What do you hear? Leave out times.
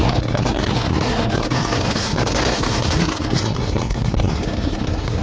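Loud rushing wind and road noise from a moving car, buffeting the microphone.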